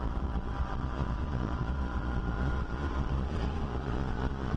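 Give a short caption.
Race car engine heard from inside the cockpit while lapping a road course, its pitch climbing slowly and dropping back a few times through the lap, over constant road and wind noise.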